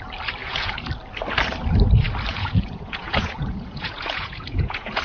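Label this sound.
kayak paddle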